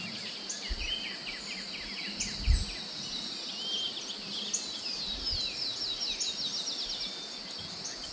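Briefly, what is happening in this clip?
Outdoor nature ambience: birds chirping and trilling in short repeated phrases over a steady high-pitched insect buzz. A few low thumps come through.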